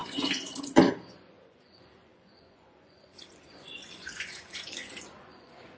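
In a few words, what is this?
water pouring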